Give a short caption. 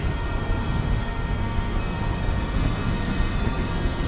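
Zagi v4 RC flying wing's motor and propeller heard from the onboard camera in flight: a steady, unbroken whine over a low rush of wind.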